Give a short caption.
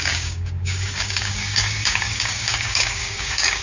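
Aerosol spray-paint can spraying.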